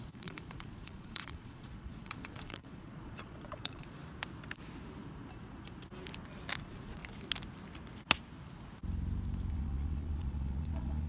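Paper drip-coffee bags and their packet crinkling and being torn open, with scattered small crackles and clicks. About nine seconds in, this gives way abruptly to a steady low hum.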